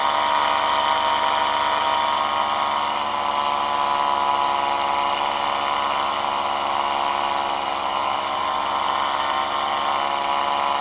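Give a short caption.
A small propeller aircraft's engine running steadily in flight, heard from on board.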